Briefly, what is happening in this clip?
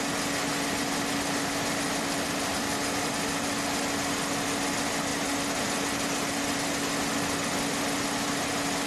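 2003 Hyundai Elantra 2.0-litre four-cylinder engine idling steadily with a misfire on cylinder 3, caused by a leaking intake manifold gasket, with the electric radiator cooling fan running.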